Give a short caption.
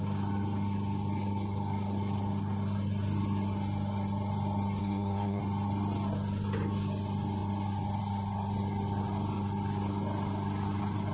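Electric motor of a bowling ball spinner machine running steadily with a low hum, turning the ball while a cotton towel holds polish against it.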